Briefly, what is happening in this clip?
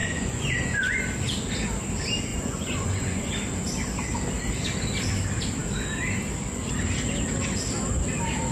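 Many birds calling: short chirps and whistles scattered through the whole stretch, over a steady high-pitched hum and constant background noise.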